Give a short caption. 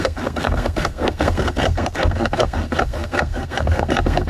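Saw-toothed spine of a Reapr Tac Bowie knife sawing back and forth through a dead wooden stick in quick rasping strokes.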